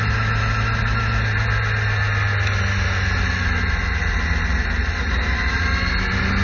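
Suzuki GSX-R sport bike's inline-four engine running at a steady cruise, heard from a camera mounted on the bike, with wind rushing over the microphone.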